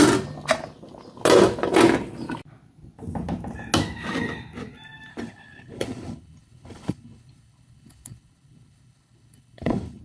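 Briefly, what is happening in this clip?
Metal spoon and utensils knocking against a stainless-steel cooking pot and bowl in a scattered series of sharp clanks.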